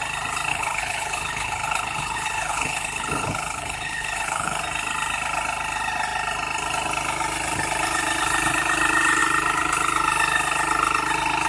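Walk-behind power weeder's small engine running steadily as the machine tills along a furrow and earths up soil against the crop rows, getting a little louder over the last few seconds.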